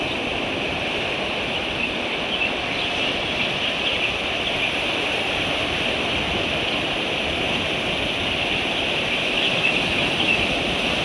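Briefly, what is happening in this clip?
Sea surf washing over a rocky coral reef shore: a steady rush of water that grows gradually louder, with a steady high hiss over it.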